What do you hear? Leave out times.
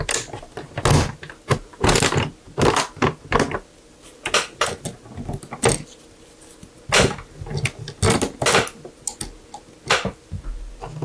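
LEGO plastic bricks and plates being handled and pressed into place: irregular sharp clicks and clacks of plastic on plastic.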